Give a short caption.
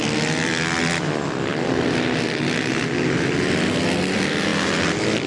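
Supermoto racing motorcycles' engines revving hard as they pass, pitch climbing and dropping repeatedly through gear changes, sometimes several bikes at once. The sound changes abruptly a few times.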